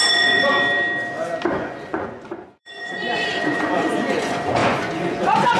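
Boxing ring bell struck twice, about three seconds apart, each strike ringing out with several steady tones that fade over a couple of seconds. Voices shout near the end.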